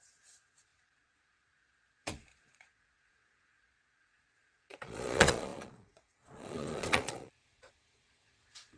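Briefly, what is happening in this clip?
Hands fitting hook-and-loop strips to a telescope's base panel and pressing the hand controller onto them.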